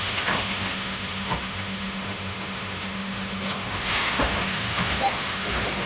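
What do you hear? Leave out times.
Chopped vegetables sizzling in a hot pan while a spatula stirs and tosses them, with sharp irregular taps and scrapes of the spatula against the pan.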